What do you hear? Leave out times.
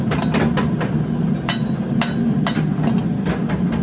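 Mechanical power hammer running, its motor humming steadily under a rapid, unbroken stream of blows on a red-hot steel pickaxe head.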